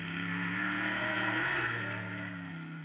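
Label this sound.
race vehicle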